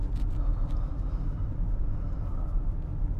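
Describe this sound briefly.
Interior road and engine noise of a Nissan sedan being driven.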